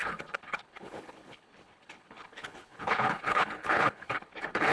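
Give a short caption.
Corrugated plastic electrical conduit being pulled and fed through the holes in steel drywall studs, rasping and rattling against the metal in irregular bursts.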